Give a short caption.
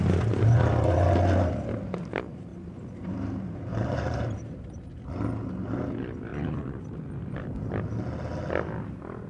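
Hummer H1's engine revving in surges as it drives over dirt mounds.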